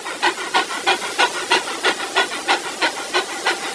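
A puppy panting quickly and faintly, about three breaths a second.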